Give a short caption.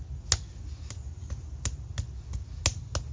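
Hand work with wet clay and a wooden brick mould on a flat stone: a run of about a dozen sharp clicks and taps over a low rumble that cuts off suddenly, leaving a faint steady hum.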